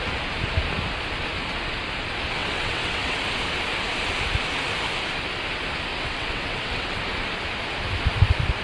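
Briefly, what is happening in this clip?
Heavy tropical rain pouring down in a steady hiss.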